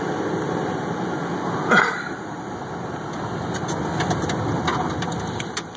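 Steady engine and road rumble heard inside a moving car, with one short, loud, sharp sound about one and a half seconds in.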